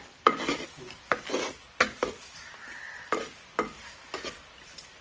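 A spoon stirring jackfruit stir fry in a pan, knocking and scraping against the pan in about eight irregular sharp clicks.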